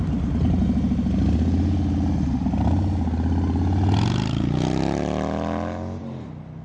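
Cruiser motorcycle engine running loud as it rides past, then rising steeply in pitch as it accelerates away and fades.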